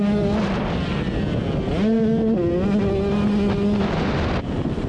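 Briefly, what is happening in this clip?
KTM 125SX two-stroke motocross engine held near wide open for a whole lap, its pitch climbing and dropping again and again through the gears, jumps and corners. It is heard from the rider's helmet camera, with a rush of noise under the engine.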